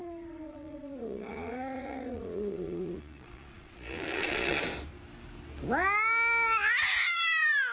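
Domestic cat yowling in long drawn-out calls: a first call that rises then falls, a second with a wavering pitch, a breathy noisy sound about four seconds in, then a loud arched call near the end. A brief sharp sound follows just before the end.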